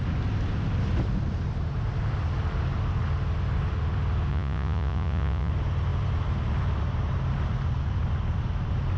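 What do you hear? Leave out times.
Harley-Davidson Fat Bob's V-twin engine running under way, mixed with heavy wind and road rush on the handlebar-mounted camera's microphone.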